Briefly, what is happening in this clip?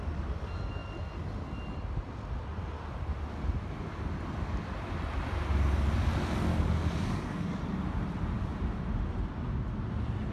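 Road traffic on a wide multi-lane road: vehicles passing with a low rumble that swells several times.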